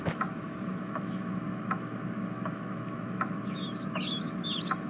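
Background ambience: a steady low hum with a few faint ticks, and a run of quick high bird chirps starting a little past halfway.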